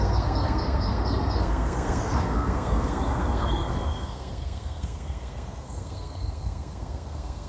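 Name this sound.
ambient noise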